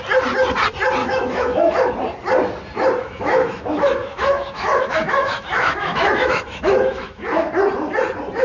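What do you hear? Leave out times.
Rottweilers panting.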